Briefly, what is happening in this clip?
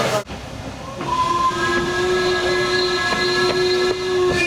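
Steam hissing from the locomotive over crowd chatter.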